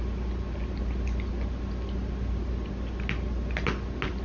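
Eating sounds: a fork and mouth at work over seafood in plastic takeout trays, giving a run of sharp clicks and taps from about two and a half seconds in, over a faint steady hum.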